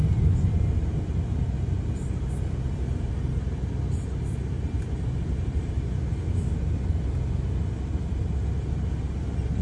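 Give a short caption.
Car driving along a paved road, heard from inside the cabin: a steady low rumble of engine and tyres on the road.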